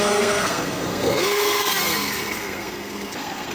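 Chainsaw engine revving: held high at the start, a sharp rev about a second in, then dropping back toward idle.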